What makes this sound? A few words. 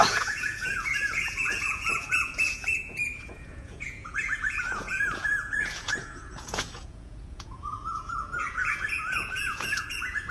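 bird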